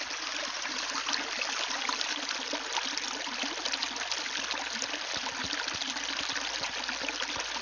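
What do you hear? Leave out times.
Water pouring and bubbling onto stone, a steady splashing rush.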